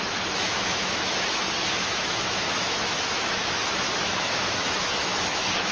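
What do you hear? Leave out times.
Steady rain falling, an even hiss that holds at one level without letup.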